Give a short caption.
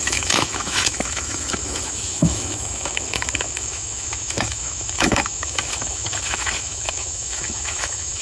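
Insects buzzing in a steady high-pitched drone, with footsteps and rustling on the leaf-littered ground. Sharp clicks and knocks come as a fat-tyre electric bike is handled and parked on its kickstand.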